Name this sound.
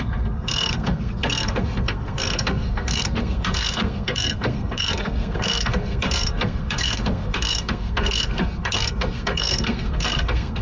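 ratchet wrench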